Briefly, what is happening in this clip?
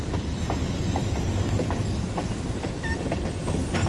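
EMD GP9 locomotive's two-stroke diesel engine running as the train rolls slowly past, with wheels clicking over the rail joints.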